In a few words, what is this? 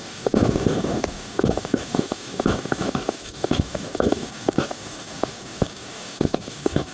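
camera handling noise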